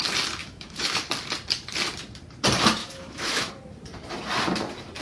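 Clear plastic bag crinkling and rustling as it is handled, in several irregular bursts.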